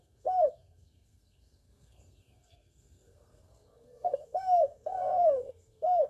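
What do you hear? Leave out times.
Spotted dove (tekukur) cooing.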